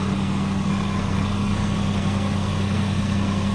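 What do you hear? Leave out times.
Tractor diesel engine running steadily.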